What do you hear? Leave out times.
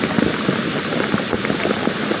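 Monsoon rain pouring steadily on forest foliage, with many individual drops hitting close by in sharp ticks over the constant hiss.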